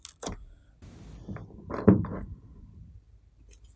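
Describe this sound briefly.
Slime being pressed, scooped and peeled off plastic trays by hand, giving runs of sticky crackling and popping clicks.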